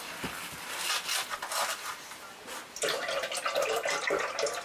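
A cardboard cream carton is torn open, with a few sharp crackles, then whipping cream is poured into a stainless-steel mixing bowl, splashing and gurgling from about three seconds in.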